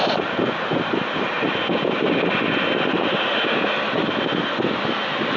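Boeing 777-300ER's twin GE90-115B turbofans at taxi power as the jet turns onto the runway: a steady jet-engine rumble and hiss.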